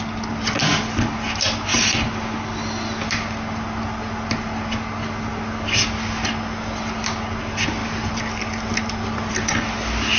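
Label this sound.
hand tools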